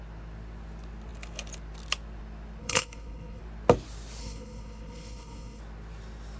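Pentax K1000 35mm SLR body working mechanically. A few small clicks come first, then a short ratcheting stroke of the film advance lever about two and a half seconds in. About a second later the shutter fires with one sharp, loud mirror-slap click, followed by soft handling noise.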